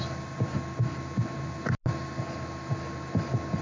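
Low-level steady electrical hum with a few short, soft low thumps spread through it. The sound cuts out for an instant about halfway, and a couple of quiet spoken words come just before that.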